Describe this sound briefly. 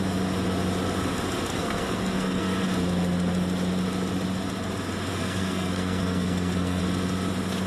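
Kubota DC-70 rice combine harvester's diesel engine running under load while it cuts and threshes rice, a loud steady mechanical drone.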